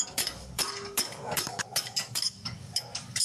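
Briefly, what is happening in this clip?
Hammer blows on steel underchassis parts.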